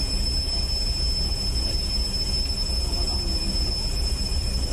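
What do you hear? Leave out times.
Steady, loud machinery drone with a heavy low rumble and a constant high-pitched whine over it.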